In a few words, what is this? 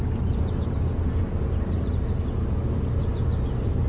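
motor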